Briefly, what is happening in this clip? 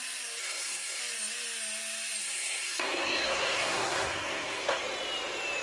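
Makita abrasive chop saw (cut-off saw) running with a steady whine.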